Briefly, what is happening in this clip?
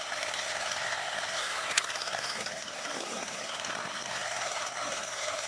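Snapper LT11 riding lawn tractor's engine running steadily as the tractor pushes a front plow blade through a thin layer of snow.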